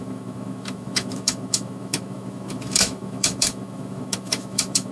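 Tektronix 2235 oscilloscope's front-panel rotary switch clicking through its detent positions as the sweep speed is stepped, about fifteen irregular clicks, the loudest about three seconds in. A steady low hum runs underneath.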